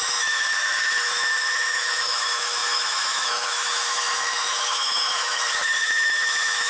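Vertical band saw running and cutting through a thick wooden beam: a steady whine and hiss of the blade in the wood.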